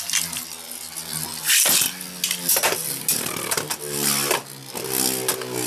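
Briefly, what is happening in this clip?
Two Beyblade spinning tops whirring on a plastic stadium floor, a steady hum that shifts in pitch, with sharp clacks as they strike each other and the stadium.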